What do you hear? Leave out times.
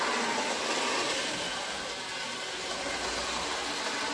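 Z-scale model trains running on the layout's track: a steady whirring hiss from their tiny electric motors and wheels.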